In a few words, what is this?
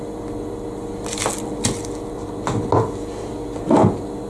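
kitchen handling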